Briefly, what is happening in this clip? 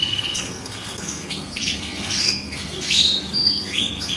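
Caged European goldfinches twittering and singing in a fast run of varied chirps, with wings fluttering as they flit between perches.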